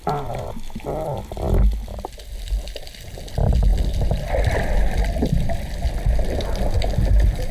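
Water heard through an underwater action camera's housing as a freediver swims up: muffled burbling at first, then much louder rumbling, churning water from about three and a half seconds in as he nears the surface.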